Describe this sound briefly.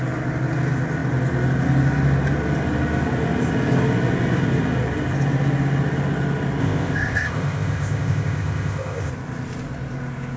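Mercedes-Benz Citaro city bus's rear-mounted diesel engine idling at a stop, a steady low hum.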